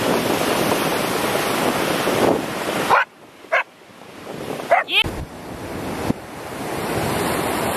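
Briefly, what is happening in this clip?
Sea surf breaking and washing onto a sandy beach, mixed with wind buffeting the microphone.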